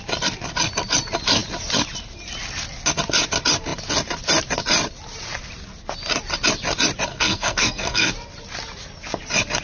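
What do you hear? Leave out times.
Curved iron blade scraping the last husk fibres off a coconut shell in repeated rasping strokes.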